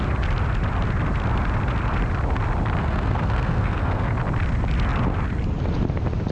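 Steady wind noise on the microphone of a camera on a moving vehicle, mixed with the vehicle's road noise, heaviest in the low end.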